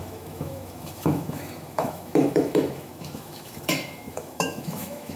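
A metal utensil stirring dry gram flour and semolina in a stainless steel bowl, scraping, with sharp clinks against the steel. The clinks come in a quick cluster about two to three seconds in, and a couple near the four-second mark ring briefly.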